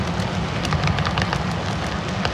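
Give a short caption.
HO scale freight cars (covered hoppers) rolling along model track.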